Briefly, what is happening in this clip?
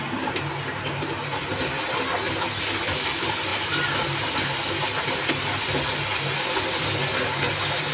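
Puris deep-frying in hot oil: a steady sizzle of the oil, with a few light clicks of the wire frying spoon against the pan as they are pressed and turned.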